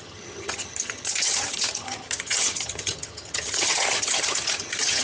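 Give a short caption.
Foil Yu-Gi-Oh booster pack wrapper crinkling in a series of short bursts as it is handled and torn open.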